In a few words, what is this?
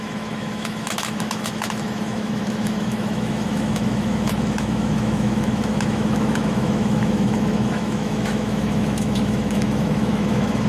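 engine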